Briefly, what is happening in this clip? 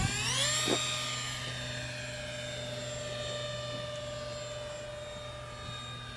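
Radio-controlled model Airbus A320 flying past low, its motors making a steady high whine. The whine sinks slowly in pitch.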